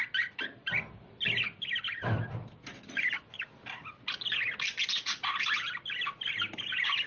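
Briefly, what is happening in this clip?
Budgerigars chirping and warbling in a continuous chatter.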